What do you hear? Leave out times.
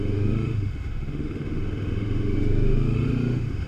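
Kawasaki Ninja 300's 296 cc parallel-twin engine running at low, steady revs in slow traffic.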